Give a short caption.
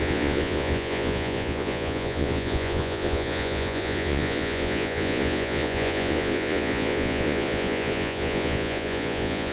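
Ocean surf washing on the beach, with wind buffeting the microphone.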